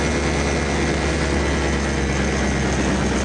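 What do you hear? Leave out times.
Paramotor engine running steadily, its pitch drifting slowly up and down with throttle.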